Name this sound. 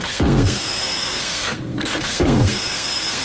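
power drill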